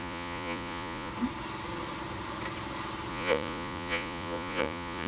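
A steady low hum with about six light, sharp clicks scattered through it, three of them about two-thirds of a second apart in the second half.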